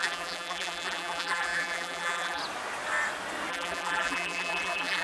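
Crows cawing, about four harsh calls spaced under a second apart, over small birds chirping.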